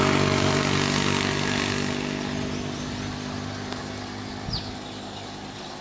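A motor vehicle's engine passing close by on the road and fading away as it drives off. A few short bird chirps come in the second half.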